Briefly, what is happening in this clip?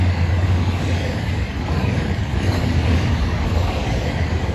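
Freight train cars rolling past at close range.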